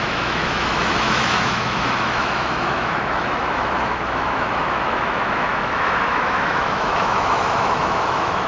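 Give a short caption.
Distant jet engine noise from a Boeing 777 freighter's GE90 turbofans slowing on the runway just after touchdown: a steady rush that swells and eases a few times.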